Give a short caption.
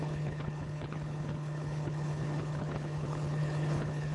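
Motorboat engine running at a steady speed, a constant low drone, with wind buffeting the microphone and the rush of water from the boat's wake.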